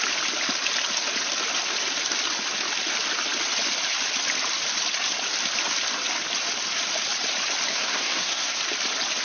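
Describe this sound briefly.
Small rock waterfall splashing steadily into a pond.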